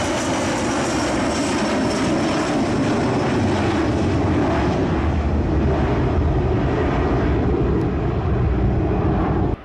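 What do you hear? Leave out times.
Jet engines of landing aircraft.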